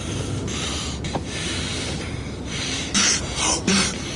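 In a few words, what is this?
breathing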